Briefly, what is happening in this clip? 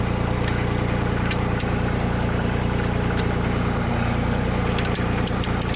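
Mini excavator's 25 horsepower Perkins diesel engine idling steadily, with scattered sharp metal clinks from the bucket coupler and pins being worked on.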